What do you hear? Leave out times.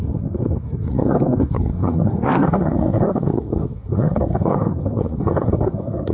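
Loud rumbling noise that swells and dips unevenly.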